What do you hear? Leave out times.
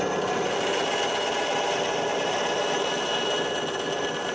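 Harbor Freight 9-inch benchtop band saw running and cutting through 1/4-inch MDF.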